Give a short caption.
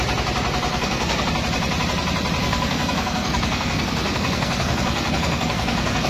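Truck-mounted mobile rice mill, a Yanmar HW60 husker and Daichi N70 polisher with its drive engine, running steadily under load while milling paddy, a loud, fast, even pulsing with no let-up.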